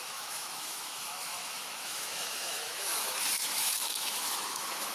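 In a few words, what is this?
outdoor ambience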